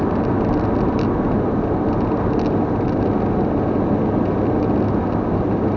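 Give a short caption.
Steady road noise of a car driving at motorway speed, tyres and engine running evenly, with a few brief knocks or clicks.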